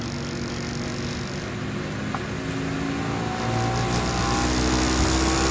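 CPU cooler fan with one snapped blade spinning up as the PC boots: a whir with a low vibrating hum that grows louder about four seconds in. The hum is the wobble of the fan running out of balance because of the broken blade.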